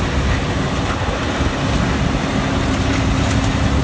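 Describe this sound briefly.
New Holland CX6090 combine harvester running steadily as it cuts sunflower, with a steady low engine hum under a broad mechanical and threshing noise. It fades a little as the machine moves away, and wind buffets the microphone.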